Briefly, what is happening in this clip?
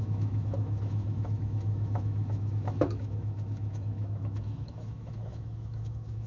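A hand ratchet clicking rapidly as the bolts holding the rear main seal installation tool to the crankshaft are backed out.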